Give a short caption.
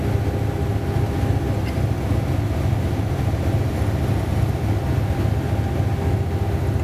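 Steady low drone of a vehicle cruising at highway speed, heard from inside the cabin.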